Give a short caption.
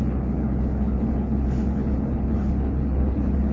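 Car driving, heard from inside the cabin.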